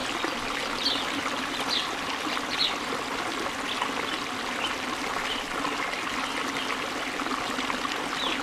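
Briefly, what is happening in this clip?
Steady trickling, running-water noise.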